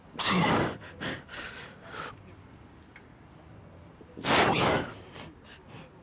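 A man's forceful breaths in time with pike push-up reps: two loud exhales about four seconds apart, with shorter, fainter breaths between.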